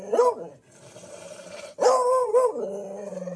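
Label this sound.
dog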